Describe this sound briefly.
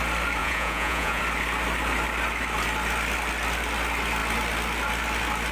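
Wire-cut brick making machine running with a steady mechanical drone as it extrudes a clay column.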